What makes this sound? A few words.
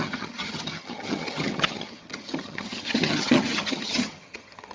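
plastic bag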